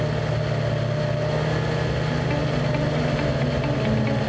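Snowmobile engine running at a steady speed, heard on board the sled, a low even note with no change in pitch.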